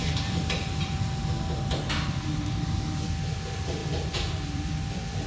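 Steady low mechanical rumble with a constant mid-pitched hum over it, and a few brief hisses.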